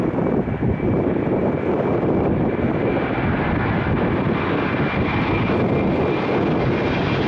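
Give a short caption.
Jet airliner noise in two parts.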